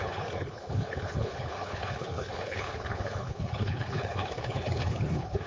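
Farm tractor engine running steadily as it pulls a rear-mounted compost spreader across a field, with a constant low, pulsing note.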